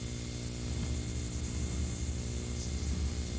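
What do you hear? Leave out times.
Steady electrical hum with even overtones and a low rumble under it, the kind of hum carried on an old videotape recording.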